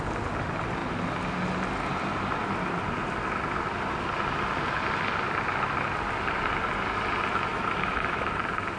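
Street traffic: a steady hiss of tyres and engines that swells to a peak about eight or eight and a half seconds in, then fades.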